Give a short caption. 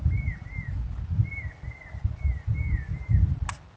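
A bird calling over and over.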